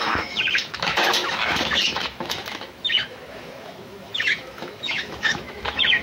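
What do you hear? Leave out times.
Several budgerigars chattering in short, irregular chirps, with brief wing flutters.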